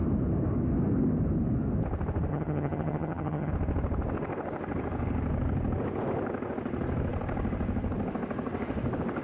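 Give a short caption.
Boeing 757 jet airliner's twin engines at takeoff power as it rolls and climbs away, a loud, dense, steady jet noise.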